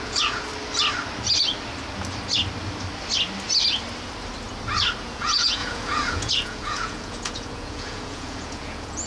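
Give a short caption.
Birds chirping outdoors.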